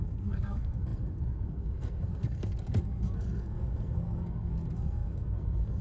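Car cabin noise: steady low engine and road rumble of a car creeping at low speed in stop-and-go traffic, with one sharp click about halfway through.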